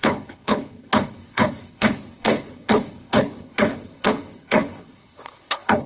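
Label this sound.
hammer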